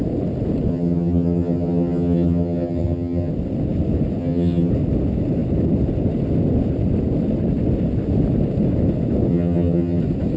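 Steady, muffled rushing rumble of a dog sled moving over snow, the runners sliding with no distinct knocks or voices.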